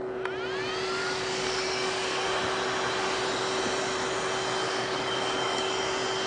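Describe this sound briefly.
iluminage Touch IPL hair-removal device powering on.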